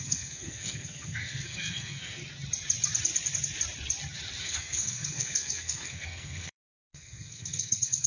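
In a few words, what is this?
animal calls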